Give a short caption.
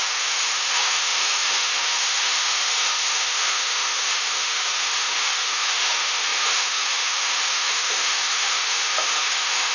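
Diced vegetables frying in hot oil in a stainless steel pan on high heat, with a steady sizzle and hiss as their water spits in the oil. A wooden spoon stirs and scrapes them across the pan.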